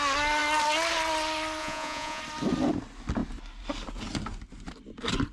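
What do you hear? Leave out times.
Unboxing handling noise: plastic packaging crinkling and rustling in irregular bursts, with clicks and knocks of the plastic boat parts and transmitter being handled.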